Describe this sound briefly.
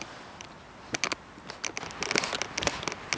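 Wood charcoal fire crackling and popping.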